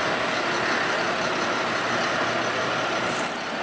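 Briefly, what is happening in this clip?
2005 Ford F-750 truck's engine running steadily with the PTO engaged, powering the hydraulics as the Lift-All aerial boom is operated, with a steady high tone over the engine noise.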